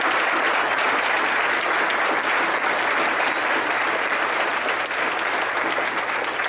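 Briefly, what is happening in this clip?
Audience applauding.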